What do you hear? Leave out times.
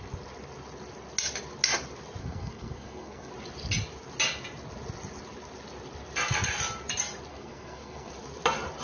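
Steel ladle stirring cluster beans in a metal kadhai, with repeated scrapes and clinks of metal on metal over a low sizzle of the simmering beans.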